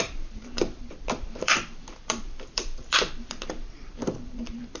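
Long nails poking and pressing clear slime in a plastic tub, giving a run of irregular sharp clicks and taps, several a second, with two louder clicks in the middle.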